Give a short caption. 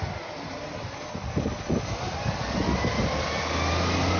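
Garbage truck working.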